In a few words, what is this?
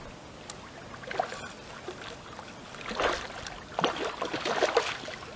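fish splashing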